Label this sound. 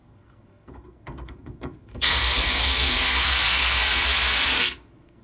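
drill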